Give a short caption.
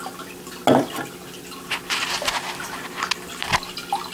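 Aquarium salt water dripping and splashing as a swing-arm hydrometer is filled and handled, with a few short sharp knocks.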